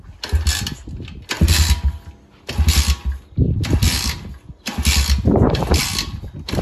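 Kick-starter of a Pitster Pro XJR 125, a 125cc four-stroke single-cylinder pit bike, kicked about six times, roughly once a second. Each kick gives a short ratcheting whirr as the engine turns over without catching.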